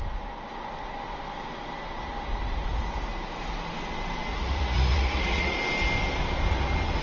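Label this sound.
train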